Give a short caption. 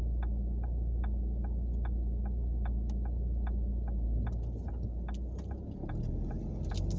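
Car engine idling at a stop, heard from inside the cabin.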